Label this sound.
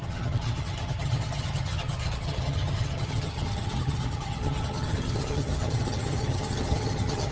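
car engine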